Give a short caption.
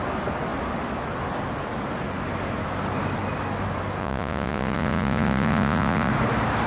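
Heavy road traffic with container trucks driving past, under a steady traffic roar.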